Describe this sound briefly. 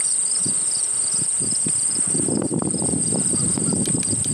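Steady chorus of crickets and other insects in prairie grass.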